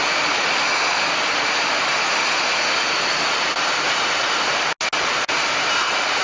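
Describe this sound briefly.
Steady, noisy hum of packaging-line machinery and conveyors running in a factory hall, with faint steady tones in it. The sound cuts out for an instant several times.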